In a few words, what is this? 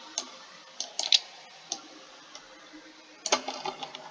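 computer mouse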